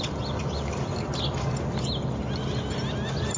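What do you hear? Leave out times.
A Pony of the Americas jogging on arena dirt, its hooves clip-clopping softly.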